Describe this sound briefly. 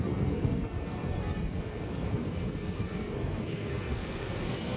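Boeing 737-800's CFM56-7B jet engines running at taxi power: a steady rumble with hiss above it.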